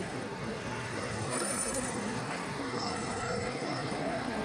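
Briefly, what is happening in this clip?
City street traffic: buses and other vehicles running through a busy intersection, a steady din of engines and tyres.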